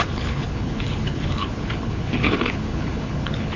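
A crisp, thin-layered shrimp and red wine senbei (palmier-style caramelized pastry cracker) crunching as it is bitten and chewed: a burst of crunching at the start, faint chewing, then a second burst of crunching a little past halfway.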